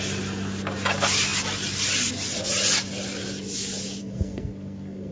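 A carbon fishing pole sliding and rubbing through the angler's hands as he draws it back: a series of rasping rubs, strongest in the middle, over a faint steady low hum.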